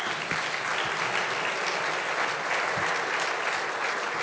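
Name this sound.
applause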